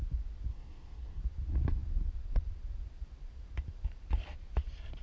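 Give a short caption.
Handling and movement noise: irregular soft low thumps with a few sharp clicks and light rustling, as a handheld camera is moved through a small wooden room.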